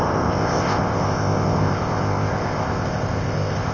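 Wind blowing across the microphone: a steady, even low noise with no break.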